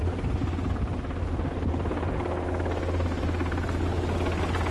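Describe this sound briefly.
Irish Coast Guard Sikorsky S-92 search-and-rescue helicopter flying over the sea, its rotors giving a steady, rhythmic low thudding along with the hum of its turbine engines.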